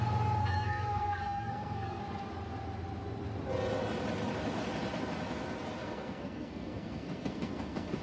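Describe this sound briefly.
Union Pacific diesel-hauled freight train approaching and passing, its engines rumbling louder as it nears.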